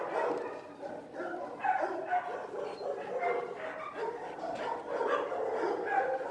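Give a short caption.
Dogs barking over one another in shelter kennels, a continuous din with a few short lulls.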